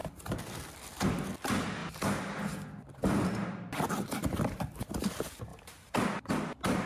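A cardboard shipping box and packaged tools being set down and handled on a work surface: a quick string of thumps and taps.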